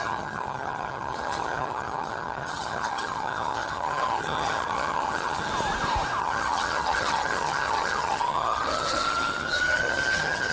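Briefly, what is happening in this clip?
Emergency vehicle siren sounding.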